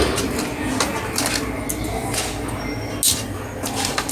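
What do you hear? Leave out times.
Sharp plastic clicks and taps from a Toshiba Satellite C660 laptop keyboard being handled and pressed along its top edge as it is unlatched for removal.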